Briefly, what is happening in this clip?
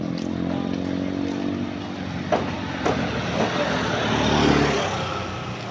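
Motorcycle engine running steadily while riding along a road.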